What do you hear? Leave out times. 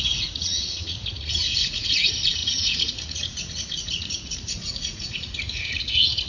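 Birds chirping in a dense, continuous high-pitched chorus.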